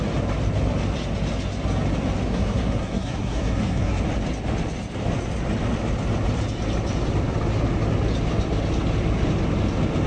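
Panesar G60s Crop Hunter combine harvester running close by while harvesting paddy: a steady, loud mechanical din from its engine and threshing machinery.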